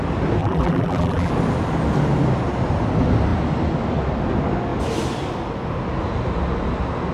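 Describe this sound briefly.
Dense city street traffic: a continuous wash of passing vehicles.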